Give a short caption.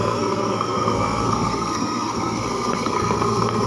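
JCB 3DX backhoe loader's diesel engine running steadily as the machine drives over rough dirt.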